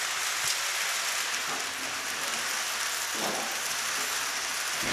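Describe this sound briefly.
Lionel tinplate O gauge toy train running on three-rail track.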